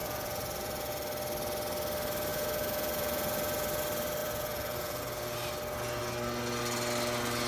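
Husqvarna PG 280 SF concrete grinder's 2 hp electric motor running steadily, its grinding head spinning freely off the floor. The machine gives a steady hum with a higher tone over it.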